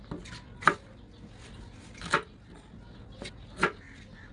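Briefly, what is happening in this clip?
Knife chopping okra pods on a cutting board.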